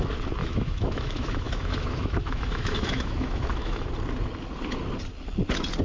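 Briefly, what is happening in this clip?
Downhill mountain bike descending a dirt trail: tyres rolling over dirt and the bike rattling and knocking over bumps, with constant wind rush on the camera's microphone.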